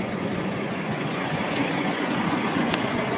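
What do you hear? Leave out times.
Steady drone of idling diesel trucks.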